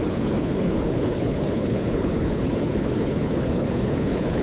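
Steady low rumble of wind on the microphone mixed with the rush of breaking surf.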